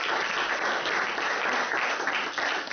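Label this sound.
applause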